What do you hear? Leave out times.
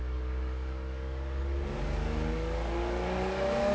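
Toyota 2GR-FE V6 engine on a chassis dyno: a few short revs that rise and fall.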